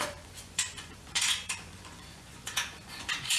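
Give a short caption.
Handling noises from a telescope's adjustable pier as its height is raised: the pier tubes rubbing and scraping with scattered knocks.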